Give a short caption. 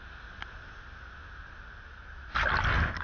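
A wash of shallow seawater splashes over a camera lying on the wet sand.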